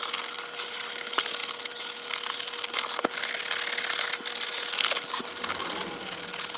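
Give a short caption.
A thin wooden stick rubbing and scraping over the leather laces and shell of a Wilson A2K baseball glove: a steady scratchy rustle full of small clicks.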